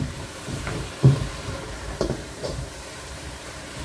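Silicone spatula stirring chopped onion, peppers and browned pork chunks in a stainless steel pot, with a few soft knocks and scrapes against the pot over a faint sizzle of the sofrito softening on medium heat.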